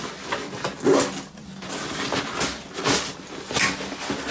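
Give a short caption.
Backpack being handled: fabric rustling and brushing, with zippers being worked and light clicks of hardware, in irregular bursts.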